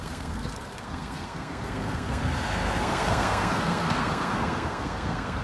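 A car driving past on the road; its tyre and engine noise swells to a peak about halfway through, then fades.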